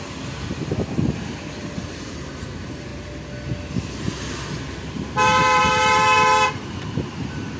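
Road traffic rumble from slow-moving cars. A little past the middle, a vehicle horn sounds once, held steady for about a second and a half, the loudest sound here.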